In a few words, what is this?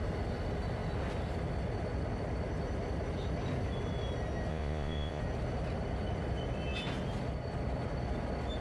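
diesel locomotive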